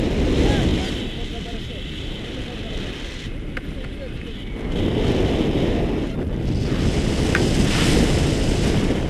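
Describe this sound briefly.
Airflow buffeting a camera microphone during paraglider flight.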